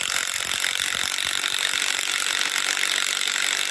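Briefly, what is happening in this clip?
Cordless impact hammering without a break as it runs in the harmonic balancer bolt, drawing the balancer onto the crankshaft of a 351 Windsor Ford small-block, which has only a light press fit.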